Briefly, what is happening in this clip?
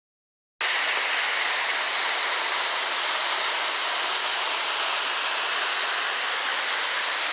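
Small waterfall splashing into a pool.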